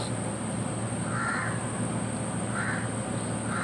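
A bird calling faintly three times in the background, short harsh calls about a second apart, over a steady low hum of room noise.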